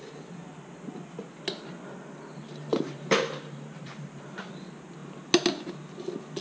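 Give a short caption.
Steel tyre irons clinking and knocking against a dirt-bike wheel rim and tyre as the tyre is worked on, in scattered sharp strikes.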